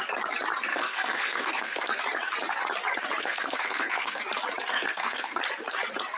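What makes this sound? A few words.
applause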